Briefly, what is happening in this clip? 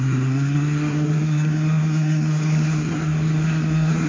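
1989 Mercury Black Max XR4 150 hp V6 two-stroke outboard running at wide throttle as the bass boat accelerates.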